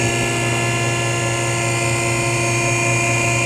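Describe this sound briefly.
A steady electrical hum made of several even tones over a low background noise.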